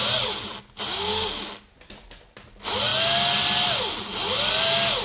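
Cordless drill run in four short bursts, its motor whine rising each time the trigger is squeezed and falling away as it is released. The drill is spinning a length of single-strand hookup wire clamped in its chuck to untwist it.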